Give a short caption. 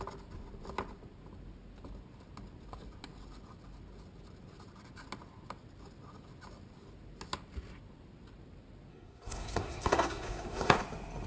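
Thin wire being wrapped and twisted around strips of toilet-roll cardboard, giving irregular scratching and small clicks of wire against cardboard.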